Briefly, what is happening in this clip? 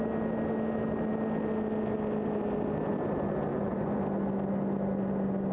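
Suzuki GSX-R600's inline-four engine heard onboard, its pitch rising and falling with the throttle through the bends, over steady wind and road noise.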